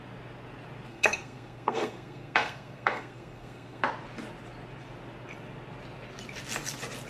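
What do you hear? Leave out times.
Metal spoon and fork clinking and scraping while rice and steak are scooped up from a wooden cutting board: a string of sharp separate clicks.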